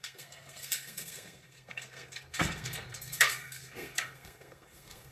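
Twin lambs suckling from a Katahdin ewe on a straw bed: rustling in the hay and scattered short knocks, over a steady low hum, with a louder burst of noise about two seconds in.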